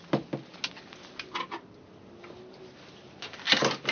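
Scattered knocks and clunks of fishing gear being handled in a small boat, with a louder scuffling clatter near the end.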